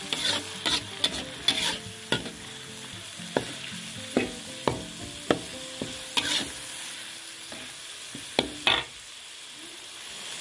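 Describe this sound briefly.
Ground chili-and-shallot spice paste sizzling in oil in a pan, being sautéed until fragrant, while a metal spatula stirs it, scraping and knocking against the pan in quick irregular strokes.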